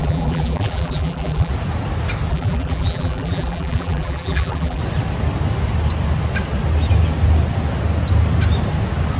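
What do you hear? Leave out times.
Outdoor ambience with a steady low rumble, over which small birds call.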